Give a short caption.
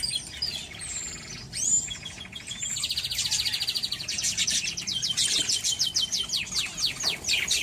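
A flock of budgerigars chattering and warbling: a dense, unbroken run of rapid high chirps and short whistled sweeps.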